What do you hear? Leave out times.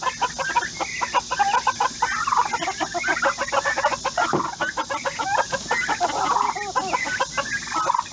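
Silkie chickens clucking continuously, a dense run of short clucks with no pause.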